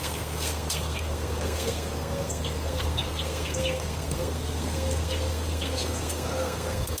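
Outdoor ambience: many short, high, downward chirps scattered over a steady low hum, with two sharp clicks near the end.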